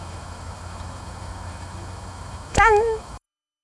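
A faint steady hiss, then near the end a single short pitched hit with a sharp attack, its tone sagging slightly as it fades within about half a second, followed by dead silence.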